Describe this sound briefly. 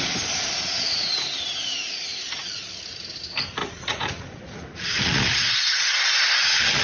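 Angle grinder cutting through a steel knife blank clamped in a vise. It comes in two long runs with a short break between.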